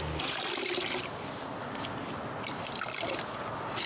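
A wet sponge being dunked and squeezed in a bucket of water, the water sloshing and splashing in three short spells.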